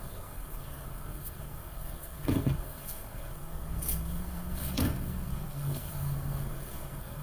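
Scissors cutting wired fabric ribbon to dovetail its ends: two sharp snips about two and a half seconds apart.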